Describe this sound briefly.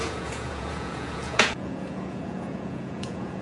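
Steady low hum of a commercial kitchen.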